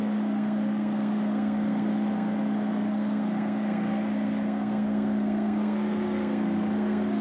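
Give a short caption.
Detroit Diesel 20V-149 two-stroke V20 diesel engine running hard.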